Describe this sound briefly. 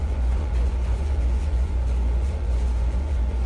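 Steady low hum.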